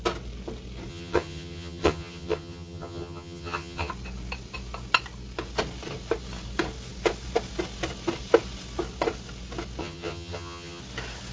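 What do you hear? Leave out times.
Diced sausage, onion, red pepper and tomato sizzling in a nonstick frying pan while a plastic spatula stirs them, knocking and scraping on the pan in frequent short clicks.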